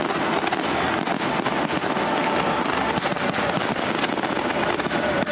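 Fireworks display going off in a dense, continuous barrage, many shell bursts and crackling reports overlapping with no pause.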